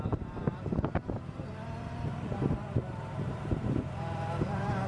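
Golf cart driving along a paved road: a steady low running hum, with a few short rattles and knocks in the first second or so.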